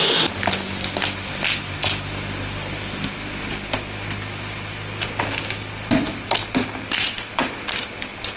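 A loud, even hiss cuts off suddenly about half a second in. It is followed by a faint low hum with scattered light clicks and taps, which come more thickly in the last few seconds.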